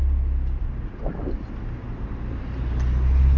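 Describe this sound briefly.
Wind buffeting the microphone of a moving car.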